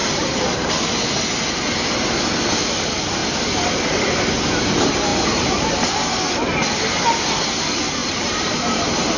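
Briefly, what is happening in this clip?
Rotating airplane ride running, with a steady hiss throughout and faint voices under it.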